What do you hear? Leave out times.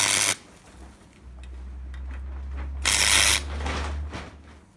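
MIG welder tack welding small steel tabs onto a steel chassis rail.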